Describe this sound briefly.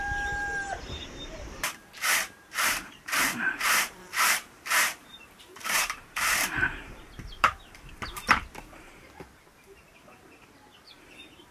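Raw wool being hand-carded between wire-toothed wooden carders.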